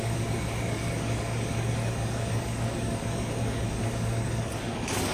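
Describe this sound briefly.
Steady low hum of VIA Rail's 'Canadian' standing at a station platform, its stainless-steel passenger cars' machinery running.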